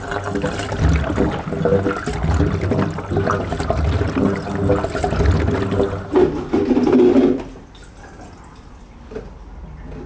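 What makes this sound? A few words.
petrol pouring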